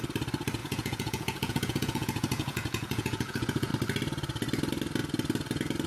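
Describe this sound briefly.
Turbocharged Loncin four-stroke pit bike engine revved by hand, its pitch rising and falling again and again.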